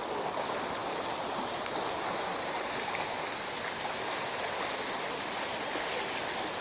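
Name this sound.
water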